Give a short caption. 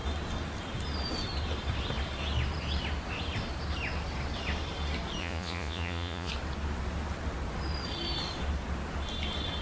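Small birds calling.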